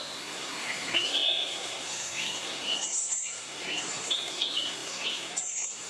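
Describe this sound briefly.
Blue-crowned hanging parrot calling.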